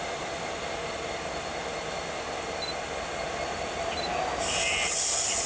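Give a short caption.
EMD SD70ACe diesel locomotive approaching at the head of a freight train: steady engine rumble and wheel noise, growing louder.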